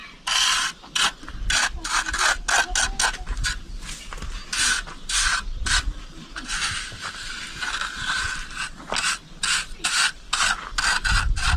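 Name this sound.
trowel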